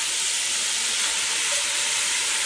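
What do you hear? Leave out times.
Butter sizzling steadily as it melts and foams in a preheated pot, a high frying hiss.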